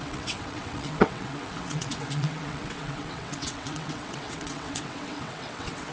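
A man eating rice by hand, chewing with small wet clicks and smacks, with one sharp click about a second in, over a steady low hum.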